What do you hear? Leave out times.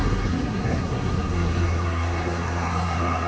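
Rheem 5-ton R454B split-system condensing unit running steadily: a low hum from the compressor under the steady rushing of the condenser fan.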